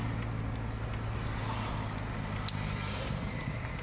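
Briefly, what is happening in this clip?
Car engine and road noise heard from inside the cabin while driving.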